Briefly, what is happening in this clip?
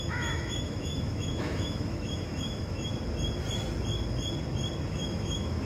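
Outdoor ambience: insects chirring steadily in a pulsing high-pitched trill.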